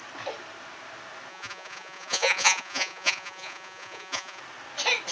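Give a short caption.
A toddler giggling in quick bursts, in two bouts.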